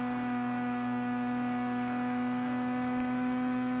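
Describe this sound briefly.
The Teksumo's electric motor and propeller running steadily, heard over the FPV link's audio as a buzzing hum with many overtones.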